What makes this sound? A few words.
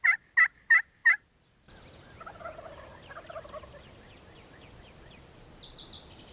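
turkey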